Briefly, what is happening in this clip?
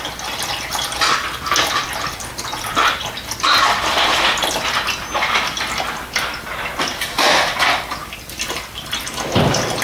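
Engine coolant draining out of an LT1 V8's cooling system, liquid splashing and dripping unevenly, with a few louder splashes.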